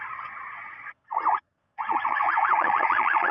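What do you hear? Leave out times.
Emergency-vehicle sirens wailing.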